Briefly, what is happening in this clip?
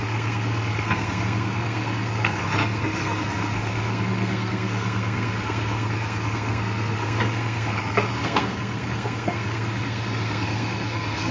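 JCB 3DX backhoe loader's diesel engine running steadily as the backhoe digs soil, with a few sharp clanks from the bucket and arm.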